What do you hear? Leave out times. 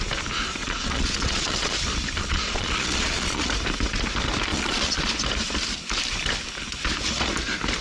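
Mountain bike descending a rough, muddy trail: a continuous clatter of tyres over rocks and roots with the bike rattling, over a steady rumble of wind on the microphone.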